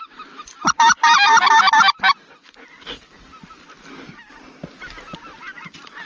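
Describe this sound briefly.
Goose honking.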